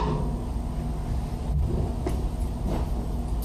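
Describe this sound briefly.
Scattered knocks, clicks and clunks from someone moving about a boat and handling gear.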